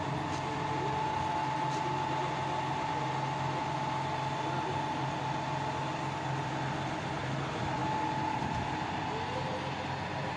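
Kalmar reach stacker's diesel engine running steadily at low revs, with a steady high-pitched whine over the engine note.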